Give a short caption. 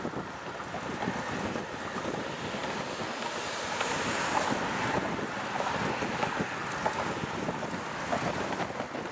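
Wind buffeting the camera microphone during a bicycle ride, a continuous rushing noise.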